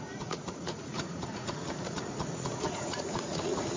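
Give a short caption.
Miniature SR 'Atlantic' 4-4-2 steam locomotive approaching and passing with its passenger train, growing louder: irregular clicks of the wheels over the track.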